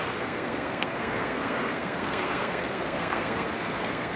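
Steady rushing of river rapids and whitewater, an even noise with no breaks.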